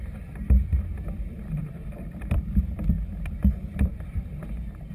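Choppy water slapping against the hull of a moored floating clubhouse, heard as irregular low thumps and sharp knocks over a steady low rumble of wind on the microphone.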